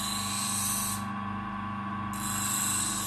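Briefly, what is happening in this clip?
Small bench grinder running steadily while a Benchmade Hunt Crooked River knife blade is pressed to its wheel.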